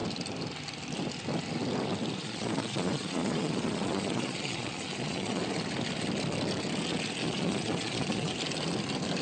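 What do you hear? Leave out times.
Top Fuel dragster's supercharged V8 running a pit warm-up, loud and rough.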